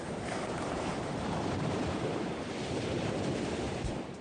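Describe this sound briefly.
Sea water washing around a sailing catamaran, with wind buffeting the microphone, swelling and easing.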